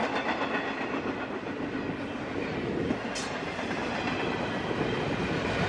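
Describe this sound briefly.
Double-stack intermodal container train rolling past, its steel wheels clicking rhythmically over rail joints.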